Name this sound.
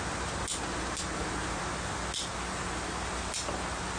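scissors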